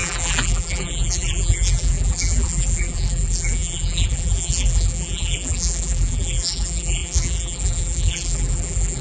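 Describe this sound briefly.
Swamp-forest ambience.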